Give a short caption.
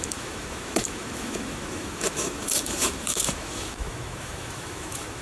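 Survival Lilly APO-1 fixed-blade knife cutting and shaving a stick of wood on a tree stump.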